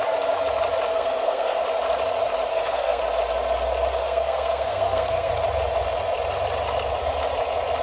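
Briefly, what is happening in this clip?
Huina 1569 RC bulldozer's electric drive motors and plastic gearboxes whining steadily as it drives and turns on its tracks, with rattling and scraping.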